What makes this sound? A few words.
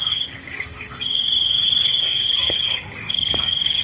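insect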